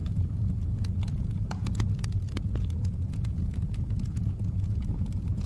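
Wood fire crackling, with irregular sharp pops over a steady low rumble.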